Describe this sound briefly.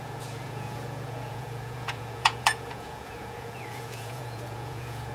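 SkyRC MC3000 battery charger's cooling fan humming steadily while the charger discharges an Eneloop cell.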